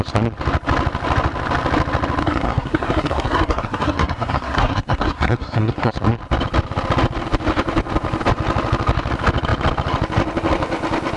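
Motorcycle engine running at low road speed while the bike is ridden, heard from the rider's seat as a steady, rapid beat of exhaust pulses.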